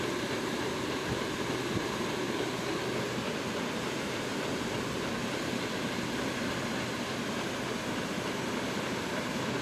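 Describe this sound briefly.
Air-blast orchard sprayer's 75 cm axial fan running steadily, a continuous rushing blast of air and spray mist with a low machine hum beneath it.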